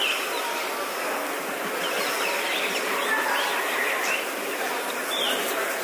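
Natural outdoor ambience: many small birds chirping in short, overlapping calls over a steady insect buzz.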